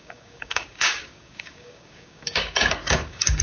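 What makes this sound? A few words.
ratchet wrench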